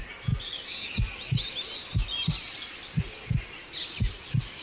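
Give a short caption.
Woodland birds singing and chirping throughout.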